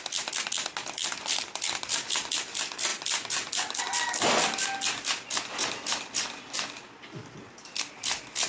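Rapid, regular clicking of a hand screwdriver's ratchet, about five clicks a second, as screws are driven into a door lock's latch faceplate. The clicking pauses briefly about seven seconds in, then resumes.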